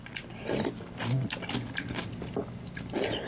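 Close-up sounds of a person eating rice soaked in cold water with kimchi: irregular wet chewing and smacking, with a few sharper crunches.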